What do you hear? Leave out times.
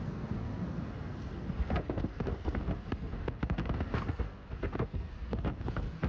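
Moving car heard from inside, a steady low rumble of road and wind noise with wind buffeting through a partly open side window.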